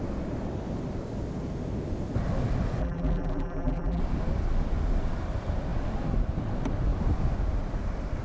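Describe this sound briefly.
Ocean surf washing on a beach, with wind buffeting the microphone.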